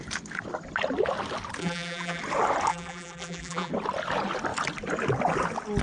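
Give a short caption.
Kayak paddle strokes dipping and splashing through water, with scattered knocks and clicks throughout.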